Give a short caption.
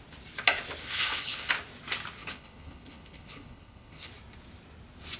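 Tant origami paper being folded and pinched by hand: short, crisp rustles and crinkles as the pleated sheet is pressed and shaped.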